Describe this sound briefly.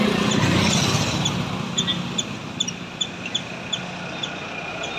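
Street traffic.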